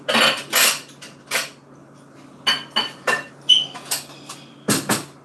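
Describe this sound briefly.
Dishes and bowls clattering and clinking as they are handled and taken out of a kitchen cupboard. The sharp clinks come in three bursts, with brief pauses between them.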